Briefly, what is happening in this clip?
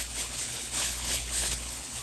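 Thin plastic bag rustling and crinkling as raw chicken fillets are handled and bagged, over a steady low hum.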